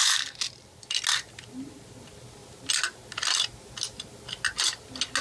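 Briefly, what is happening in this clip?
Pennies clinking and rattling inside the hopper of an alloy toy garbage truck as it is handled and its front arms and bin are worked, with small clicks from the mechanism.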